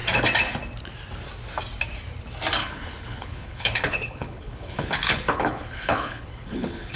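Scattered clinks and knocks of glassware and small metal items being handled.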